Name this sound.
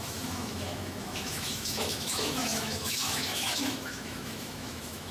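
water tap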